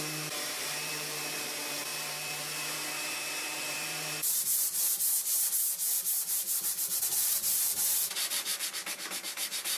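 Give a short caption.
Electric random orbital sander running steadily with a high whine, sanding paint off a wooden drawer. Cut in with stretches of fast, even back-and-forth strokes of sandpaper rubbed by hand over the wood.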